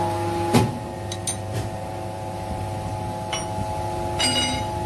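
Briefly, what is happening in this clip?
Hydraulic thread-rolling machine running with a steady, many-toned hum, with several sharp metal clanks.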